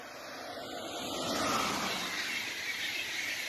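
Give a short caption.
Deutsche Bahn Intercity passenger train passing at speed.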